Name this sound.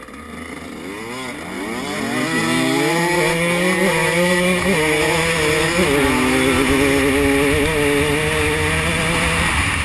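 motorcycle engine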